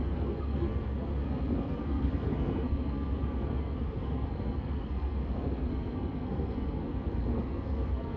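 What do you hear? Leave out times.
Running noise inside a JR East 209 series (2100 subseries) electric commuter train at speed: a steady rumble of wheels on rail and the car's running gear.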